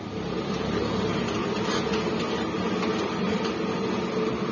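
Steady mechanical hum with no knocking or clunking on top of it; the L300's front suspension, its worn lower ball joint just replaced, now runs quiet.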